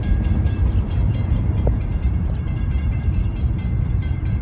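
Steady low rumble of a train out of sight, with faint rapid ticking and thin high tones over it.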